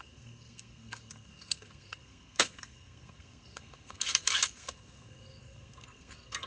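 Clicks and metallic clatter of hand tools being handled as a 21 mm socket is fitted onto a cordless impact wrench; the wrench itself is not run. There is one sharp click about two and a half seconds in and a quick run of clicks around five seconds, with fainter scattered clicks between.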